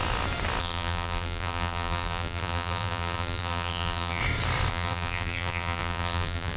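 Steady low hum and hiss of a trail camera's own recording noise. A few faint, short, high chirps come through it, near the second second and twice around the fifth and sixth.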